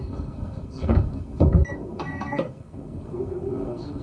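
A few soft knocks and clunks of household objects being handled, with a short run of bright clinks a little past halfway.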